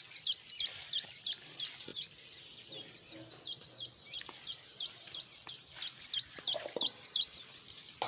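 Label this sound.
bird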